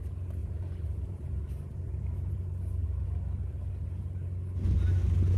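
Steady low engine hum that becomes louder and rougher about four and a half seconds in.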